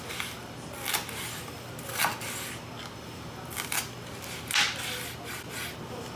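Kitchen knife slicing a green bell pepper into strips on a wooden cutting board: about five slow, uneven cuts, each ending in a tap of the blade on the board, the loudest about two-thirds of the way through.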